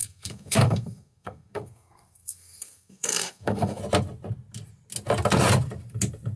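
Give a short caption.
Screws being taken out of a GFI receptacle and the receptacle and its plastic extension frame being handled: scattered clicks, small metal rattles and knocks.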